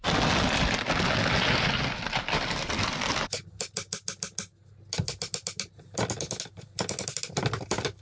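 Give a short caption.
Foil bag of tortilla chips crinkling as the chips are shaken out and clatter into a ceramic dish.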